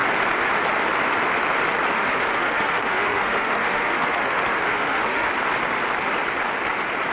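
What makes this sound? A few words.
applause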